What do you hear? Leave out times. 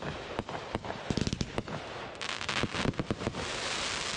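Consumer fireworks going off in quick succession, many sharp bangs and pops.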